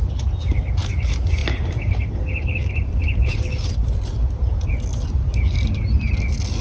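Kalanchoe stems being snipped and handled during pruning: scattered short clicks and leaf rustles. A faint repeated chirping and a steady low rumble run underneath.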